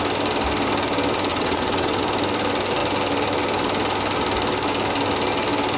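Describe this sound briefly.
Cine film projector running: a steady mechanical whirr and clatter.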